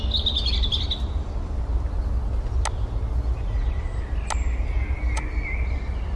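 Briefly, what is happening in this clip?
Birds chirping and tweeting in an ambient background track, over a steady low hum.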